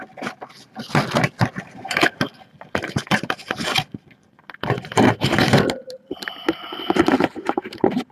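Handling noise: irregular scraping, rubbing and rustling of hands against the camera and its microphone, with crinkling and tearing sounds in among it.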